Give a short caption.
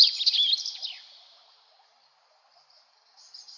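Redstart singing.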